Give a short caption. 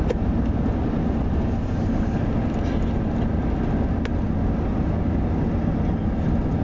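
Road and engine noise heard inside a moving car: a steady low rumble with an engine hum, and a few faint ticks.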